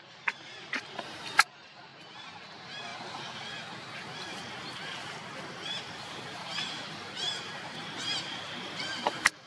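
Short, high-pitched animal calls repeating every half second to a second over outdoor background noise, with a few sharp clicks near the start and two near the end.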